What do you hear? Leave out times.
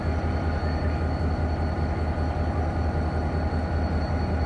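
SRY Rail Link EMD diesel locomotives running, their engines a steady low rumble.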